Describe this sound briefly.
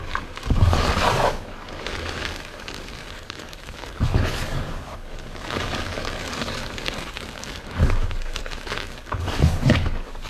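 Hands squeezing and crushing soft reformed Chalkness Monster gym chalk powder in a bowl.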